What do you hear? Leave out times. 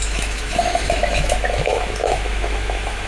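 Dark beer poured from a bottle into a stemmed glass, faintly, with a few small splashes and drips as the glass fills and foams.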